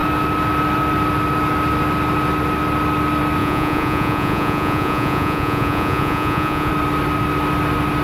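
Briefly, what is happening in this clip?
Bell OH-13 Sioux helicopter in flight, heard from inside the cockpit: its piston engine and rotor run steadily with a constant hum and rapid low pulsing.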